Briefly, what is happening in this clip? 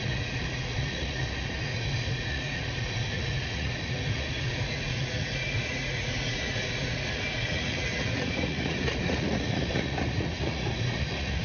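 Empty covered hopper cars of a potash freight train rolling past at steady speed, steel wheels running on the rails.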